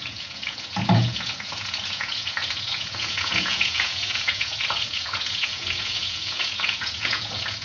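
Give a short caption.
Chicken feet, beef and fish frying together in a pan: a steady crackling sizzle.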